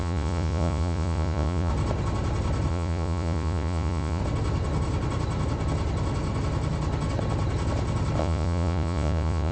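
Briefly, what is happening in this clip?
Detroit Diesel Series 60 inline six-cylinder diesel of an MCI D4000 coach running steadily, heard from inside the passenger cabin as a low, even engine drone.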